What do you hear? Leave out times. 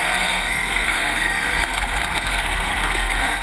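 Dirt late model race car's V8 engine running loud inside the open cockpit, its pitch rising and falling, under a heavy wash of noise.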